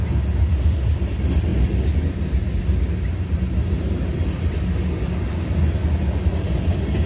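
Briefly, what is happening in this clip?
Loaded covered hopper cars of a freight train rolling past close by, the steel wheels rumbling and clacking over the rail joints.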